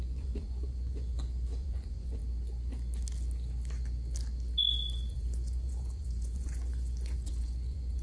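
Eating sounds of chewing and faint clicks as fingers tear apart a boneless bangus (milkfish), over a steady low hum. About four and a half seconds in, a single short high-pitched beep.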